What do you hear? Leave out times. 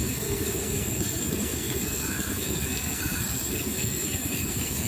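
Outdoor ambience: a steady low rumble under a constant high insect whine.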